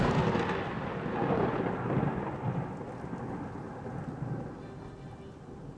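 A thunderclap crashes and rolls into long rumbling that swells again a couple of times and slowly dies away, over steady rain.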